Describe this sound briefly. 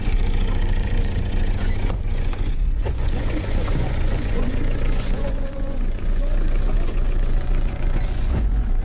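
A motor running steadily at a constant low pitch, with a few knocks and rustling over it.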